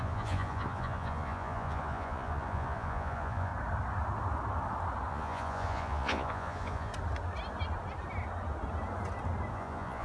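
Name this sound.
traffic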